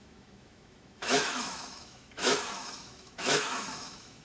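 Hamilton Beach countertop blender pulsed three times, about a second apart, with a milky liquid in its jar: each pulse starts suddenly as the motor spins up, then winds down in falling pitch.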